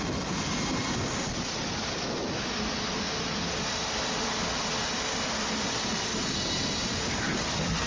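Inflatable tube sliding down a water slide: a loud, steady rush of flowing water.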